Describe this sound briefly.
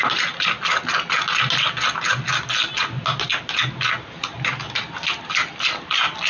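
Metal spoon stirring and scraping around a bowl of PVA glue and borax activator as it thickens into slime.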